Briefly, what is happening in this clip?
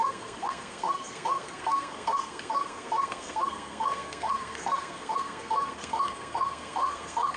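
White-breasted waterhen calling.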